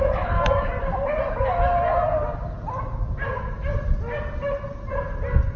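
A pack of beagles baying in overlapping, repeated calls as they run a freshly jumped rabbit on its scent trail.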